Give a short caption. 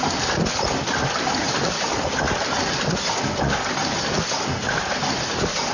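Automatic face-mask production machine running.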